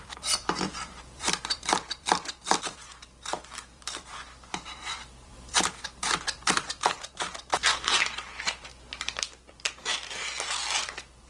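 A chef's knife slicing bell pepper into strips on a plastic cutting board: an irregular run of short, sharp knocks. Near the end, scissors cut into a plastic vacuum pack, which crinkles.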